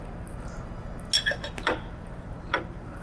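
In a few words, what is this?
wrench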